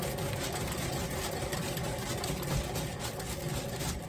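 Paint-pour spinner turning a freshly poured canvas at speed, a steady mechanical whirring rattle that stops suddenly near the end.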